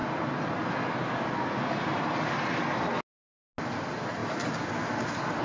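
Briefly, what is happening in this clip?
City ambience at dawn.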